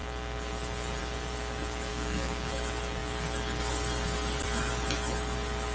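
Steady electrical mains hum with a buzz, faint, from the recording setup, with faint soft scratching of a paintbrush on canvas above it.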